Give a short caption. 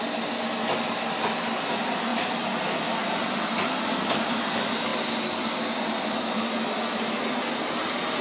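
Robot vacuum cleaner running on a tiled floor: a steady motor and fan whine with the hiss of suction, even in level throughout.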